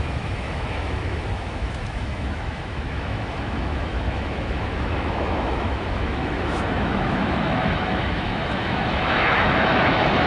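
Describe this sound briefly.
Boeing 747-8F's four GEnx turbofan engines rumbling steadily as the jet lands.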